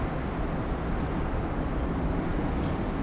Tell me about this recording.
6070 White Rock Cr. Boulder Colorado 80301: Habitat Community Park: February 1st 2:00pm. With my cat following me.